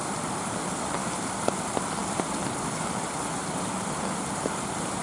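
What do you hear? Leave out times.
Steady rain falling, a constant hiss dotted with scattered sharp ticks of individual drops.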